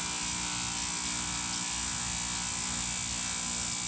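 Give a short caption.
Steady, even hum with a buzz over it, unchanging throughout.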